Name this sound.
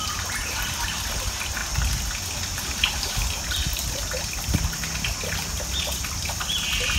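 birds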